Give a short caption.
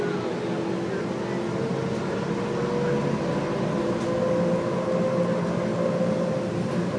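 Subway train running, its electric traction motors giving a whine over a steady rumble.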